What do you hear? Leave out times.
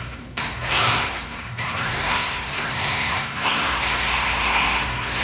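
WLtoys 10428-B2 1:10 4WD RC car's electric motor and drivetrain whining as it drives over a tile floor. The whine comes in bursts, rising and falling in pitch with the throttle, with brief pauses between runs.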